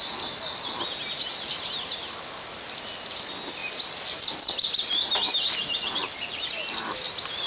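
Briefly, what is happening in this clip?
Birds calling.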